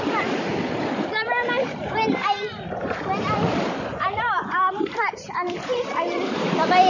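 Shallow seawater splashing around a child's legs as he wades and scoops with a plastic bucket. Children's high voices call out over the splashing through much of it, loudest near the end.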